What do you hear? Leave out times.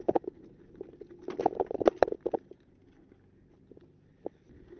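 Mountain bike rolling over a dirt singletrack.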